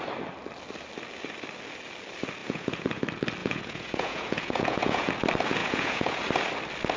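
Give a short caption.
500-gram fireworks cake firing.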